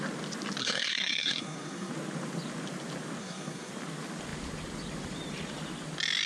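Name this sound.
parakeet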